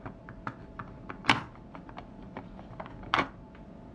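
Fingers handling a small hard-plastic toy sofa and pressing stickers onto it: a string of light clicks and taps, with two louder, slightly longer scrapes, about one and a half seconds in and again late on.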